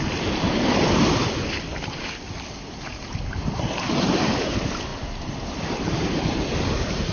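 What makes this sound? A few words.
ocean waves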